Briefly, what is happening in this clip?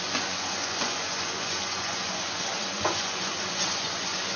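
Hot masala gravy sizzling steadily in a pan on a gas stove as fried besan koftas are added and stirred in with a wooden spatula.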